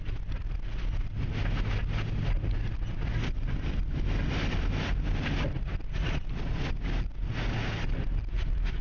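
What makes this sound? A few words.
vehicle interior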